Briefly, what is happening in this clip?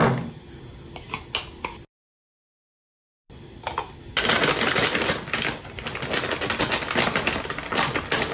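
Close-up food-preparation sounds: corn and shredded cheese being tipped into a plastic container and mixed, a dense clatter and rustle of many small clicks.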